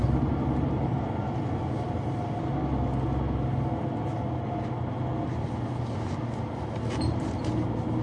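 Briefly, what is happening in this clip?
Interior of a 2004 Neoplan AN459 articulated transit bus under way, its Caterpillar C9 ACERT diesel driving through a ZF Ecomat automatic gearbox.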